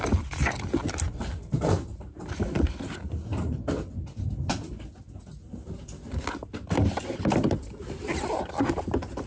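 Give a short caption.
Close handling noise: rustling and irregular knocks and clicks as store merchandise is picked up and handled next to the microphone.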